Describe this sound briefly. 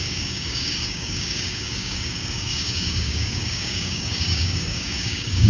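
Insects, likely crickets, chirping in a steady pulsing trill over a faint low rumble.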